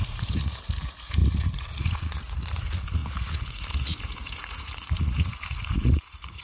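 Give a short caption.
Wood fire crackling under a metal tin, with the contents hissing and bubbling.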